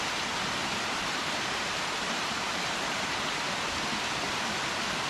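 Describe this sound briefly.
Mountain creek cascade: water rushing steadily over the falls in an even, unbroken roar of white water.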